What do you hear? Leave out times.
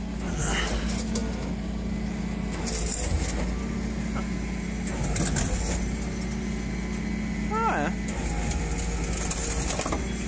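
Flatbed tow truck's engine running with a steady low hum while its winch pulls a car up onto the deck.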